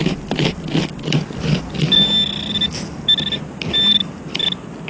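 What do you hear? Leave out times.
Metal detector beeping at a buried metal target: a high single-pitched tone that sounds in repeated beeps, mostly short with two longer ones, as the coil passes over the spot. Short knocks and scrapes come between the beeps.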